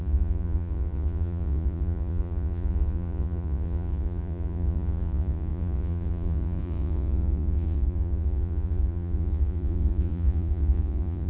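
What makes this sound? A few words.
car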